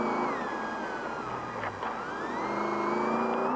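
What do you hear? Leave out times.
Trophy truck's race engine heard from inside the cab: revs fall as the driver lifts off for a tight left corner.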